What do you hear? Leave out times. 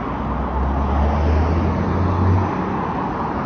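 Road traffic noise.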